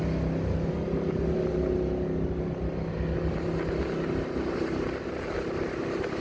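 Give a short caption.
Jet boat's engine running steadily at speed, heard from on board as a continuous drone.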